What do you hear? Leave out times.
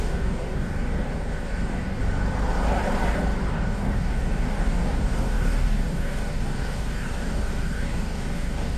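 Steady low rumble of a car idling while stopped at a traffic light.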